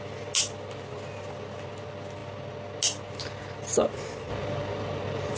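Scissors snipping through orchid roots, cutting away the bad ones: three sharp snips about two and a half seconds apart.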